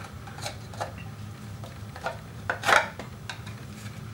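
Small clicks and scrapes of a Suzuki V-Strom 1000's countershaft sprocket cover being wiggled loose and pulled off the engine case by hand, with a louder clatter about three seconds in.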